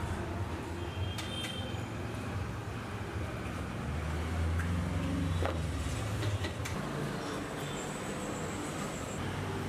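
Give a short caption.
A steady low rumble of road traffic, with a wooden rolling pin being worked over a sheet of dough on a stone counter and a few faint clicks.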